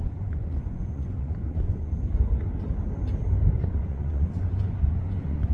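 Low, fluctuating rumble of suburban street ambience, with a faint high-pitched whine through the first half.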